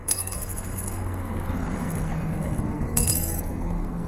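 Coins clinking and jingling twice, once just after the start and again about three seconds in, each ringing briefly, over steady low street ambience.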